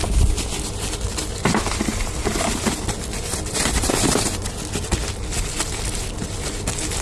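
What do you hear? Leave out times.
Clear plastic bags and bubble wrap crinkling as they are handled, in a few short rustles.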